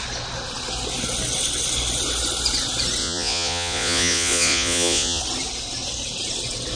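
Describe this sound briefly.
Radio-controlled drift car sliding on asphalt.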